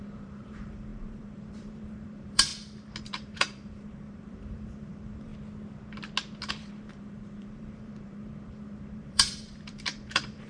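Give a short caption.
Sharp shots from a .22 rimfire rifle.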